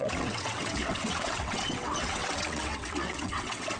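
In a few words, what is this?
water splashing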